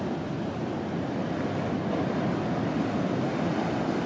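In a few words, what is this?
ocean waves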